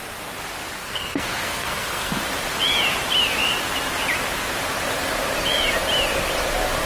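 Outdoor bush ambience: a steady hiss with birds giving short high chirps in small groups. A single sharp click comes about a second in.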